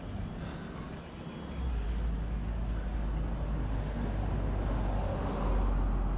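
City street traffic: vehicles running past, with a steady low rumble that comes in about one and a half seconds in.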